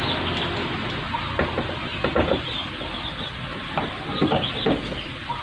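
Screwdriver driving screws into the plastic rear cover of a twin-tub washing machine: a handful of short, faint clicks and knocks, over a low steady background.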